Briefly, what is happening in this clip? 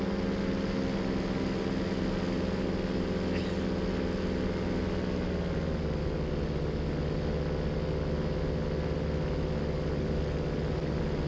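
Paramotor engine and propeller running steadily in flight, close to the microphone.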